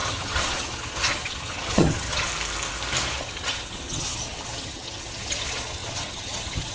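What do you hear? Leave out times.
Chicken curry in ghee sizzling gently in a non-stick wok on low heat, while a spatula stirs and scrapes through it with soft clicks.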